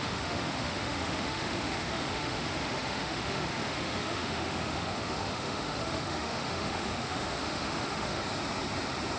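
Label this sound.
waterfall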